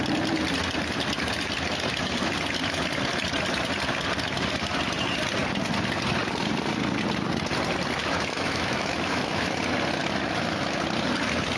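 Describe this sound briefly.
Several Harley-Davidson chopper motorcycles' V-twin engines running together, heard from a bike riding in the group through traffic.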